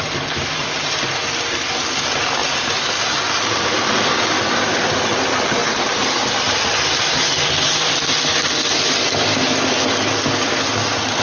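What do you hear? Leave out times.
Model trains running around oval track.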